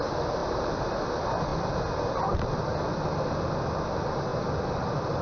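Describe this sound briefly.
Cessna 208 Caravan's PT6A turboprop engine and propeller running at low power, with steady wind and airframe noise through the final approach and landing.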